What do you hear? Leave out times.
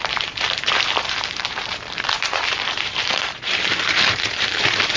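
Clear plastic bags of enamel pins crinkling and rustling as they are handled.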